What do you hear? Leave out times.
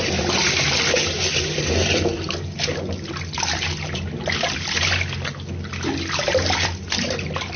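Running water splashing over a basin of alugbati (Malabar spinach) leaves as they are washed by hand, with many small splashes and rustles.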